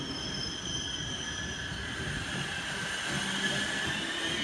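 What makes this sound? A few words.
train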